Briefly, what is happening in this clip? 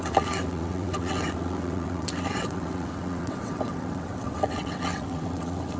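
Kitchen knife dicing a tomato on a wooden cutting board: faint, irregular taps of the blade against the board.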